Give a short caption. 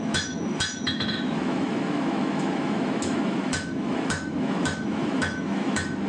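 Hand hammer striking a red-hot steel blade on an anvil: a long run of regular blows, each with a bright metallic ring.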